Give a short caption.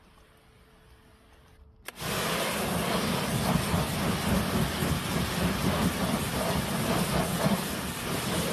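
Pressure washer running, its jet of water hissing against a car's alloy wheel and tyre.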